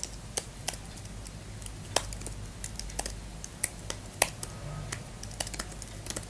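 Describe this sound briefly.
Computer keyboard typing: irregular, quick keystrokes with short pauses, over a faint low hum.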